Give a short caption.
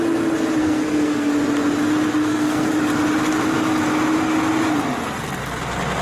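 Off-road SUV engine revving hard under load as it climbs a muddy slope.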